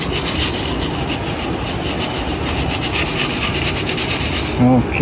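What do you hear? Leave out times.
Sand and gravel rasping against the mesh of a plastic classifier sieve being shaken over a gold pan, a steady scratchy hiss with a rapid shaking rhythm.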